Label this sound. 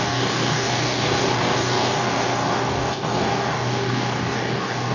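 generator engine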